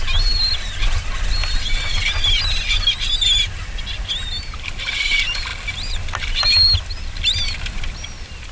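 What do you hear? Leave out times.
A flock of seabirds calls over wind rumble on the microphone.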